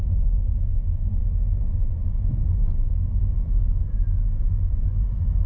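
Steady low rumble of a car driving along a country road, heard from inside the cabin.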